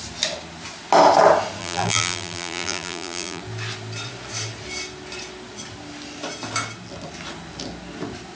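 Kitchen dishes and utensils clattering: a loud clack about a second in, a second knock a second later, then a few faint taps.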